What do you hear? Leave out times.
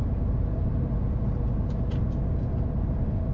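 Steady low engine rumble inside a truck cab.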